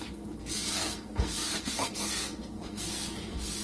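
A cloth rag rubbing back and forth over stick-on rail guards on a Onewheel Pint, a faint scratchy hiss coming in strokes as the pressure adhesive is pressed down to work out air bubbles. There is a soft bump about one and a half seconds in.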